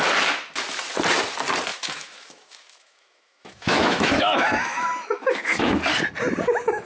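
Rustling handling noise fading to a brief silence, then a sudden crash about three and a half seconds in as a person walks into a closed door and breaks something, followed by vocal sounds.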